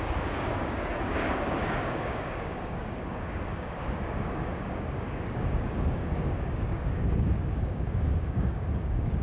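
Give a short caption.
Jet airliner landing: engines running on final approach.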